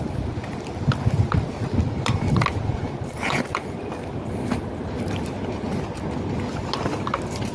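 Footsteps and rustling handling noise while a dog is walked on a leash, with sharp clicks that come in pairs three times.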